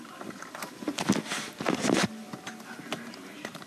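Handling noise from a boxed fidget spinner in its plastic blister pack: light clicks and a brief rustle about a second in, then two sharper knocks around two seconds in.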